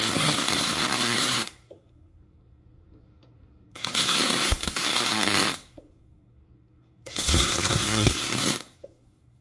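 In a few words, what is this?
welder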